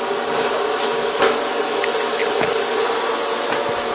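Steady electrical hum of a TIG welding setup, with a few light clicks.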